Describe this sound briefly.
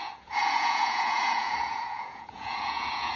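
Breathing through an Avon M50 gas mask, picked up and made louder by its powered voice amplifier.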